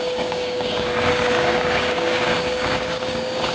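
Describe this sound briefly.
Upright bagless vacuum cleaner running steadily with a hum and a faint high whine, crackling as it sucks up confetti and glitter through its crevice tool.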